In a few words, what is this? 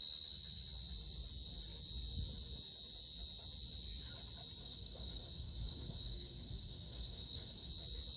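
cricket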